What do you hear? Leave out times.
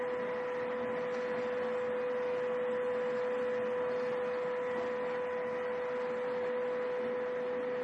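Wood pellet production line machinery running: a steady mechanical drone with one constant, unwavering tone.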